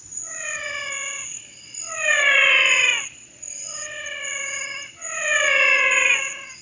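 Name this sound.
animal call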